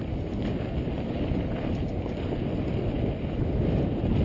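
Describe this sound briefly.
Wind rushing over a GoPro Hero 2's microphone, mixed with mountain bike tyres rolling over a gravel trail, growing steadily louder as the bike gathers speed downhill.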